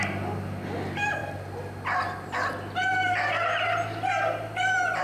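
A pack of rabbit-hunting dogs baying as they run a rabbit's trail and close in on it. Several drawn-out calls overlap, the baying thickening about halfway through, over a steady low hum.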